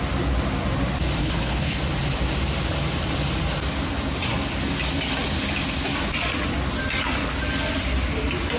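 Meat and diced vegetables frying in a kazan with a steady sizzle. From about four seconds in, a spatula scrapes and clicks against the pot as the mix is stirred.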